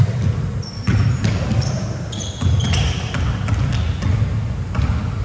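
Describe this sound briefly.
Basketball dribbled and bouncing on a gym court during play, with many short, high sneaker squeaks and players calling out in the echoing hall.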